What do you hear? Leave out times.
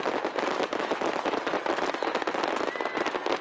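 Dense fireworks barrage.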